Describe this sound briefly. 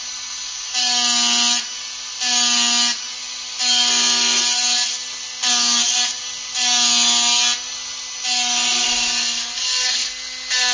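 Handheld rotary power carver running with a steady whine while its bit cuts into maple in short passes.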